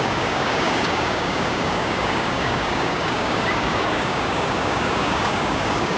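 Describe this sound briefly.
Steady rushing of whitewater churning through the concrete channel of a river rapids raft ride.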